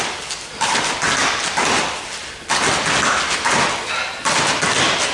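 Bare feet stepping and landing on foam floor mats during a shift-over, knee-up, shift-back footwork drill: a sharp thud about every two seconds, with lighter taps between.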